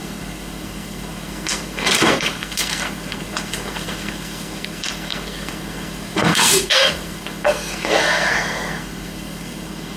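Plastic packaging of sliced sausage crinkling and rustling as it is handled and opened, in sharp bursts about one and a half and six and a half seconds in, then a softer rustle a second later.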